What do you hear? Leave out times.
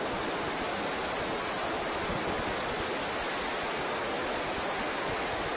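A long string of firecrackers exploding in a rapid chain of bangs.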